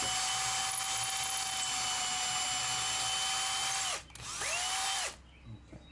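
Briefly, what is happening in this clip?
Cordless drill boring starter holes through a white composite storage track into a wall stud.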